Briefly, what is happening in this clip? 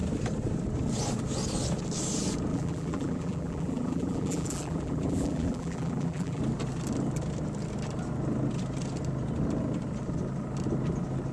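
A sailboat's auxiliary engine running with a steady low drone as the boat motors along.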